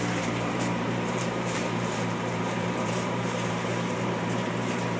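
A steady low mechanical hum from a running machine, with a thin steady whine over it and faint light clicks now and then.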